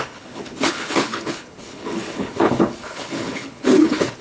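Cardboard product box being handled and shifted on a wooden desk: a few short knocks and scrapes, the loudest near the middle and about a second before the end.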